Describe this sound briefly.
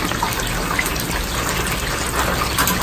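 Whole chickens deep-frying in a vat of hot oil: a steady, dense sizzle full of constant small crackling pops, over a low steady hum.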